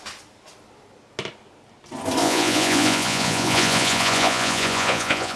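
Hot cooking water and boiled potatoes poured from a steel pot into a plastic colander in a stainless steel sink: a steady loud splashing that starts about one and a half seconds in and runs for some three seconds, after a light knock or two.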